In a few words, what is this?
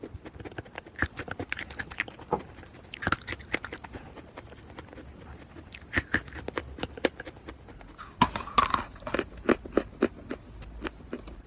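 chalk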